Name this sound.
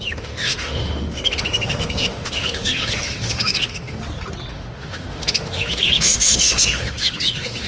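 budgerigar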